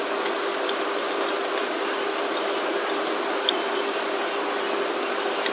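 Steady background hiss of a recording setup with a faint steady hum under it, and a few faint ticks.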